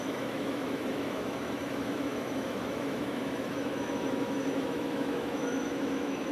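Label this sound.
hum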